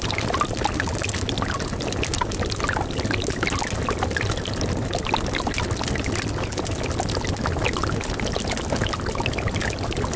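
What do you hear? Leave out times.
Liquid in a cauldron bubbling steadily with a low gurgle, dotted throughout with many small pops and crackles.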